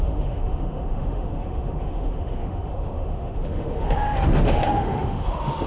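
Steady road and engine noise of a car driving in traffic, picked up by a dashcam. About four and a half seconds in there is a sudden loud bang, with a brief high tone around it, and then the level falls back.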